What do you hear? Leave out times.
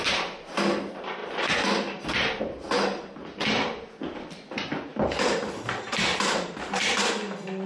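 Long-handled tacker tool driving clips over underfloor-heating pipe into insulation board.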